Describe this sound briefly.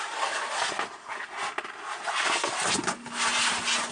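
Fingers rubbing, sliding over and flexing a sheet of 1.5 mm full-grain vegetable-tanned cowhide leather: a continuous dry rubbing and rustling with scattered sharp clicks and taps.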